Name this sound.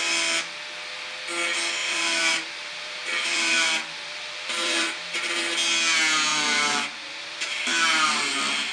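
cutoff wheel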